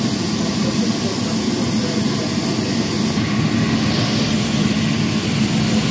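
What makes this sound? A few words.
band saw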